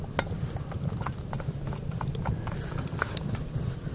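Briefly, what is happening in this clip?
Small metallic clicks and scrapes as a backpacking stove burner is handled and screwed onto a screw-top gas canister.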